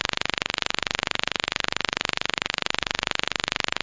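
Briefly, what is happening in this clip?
A steady, even hiss that never changes, with no separate sounds in it.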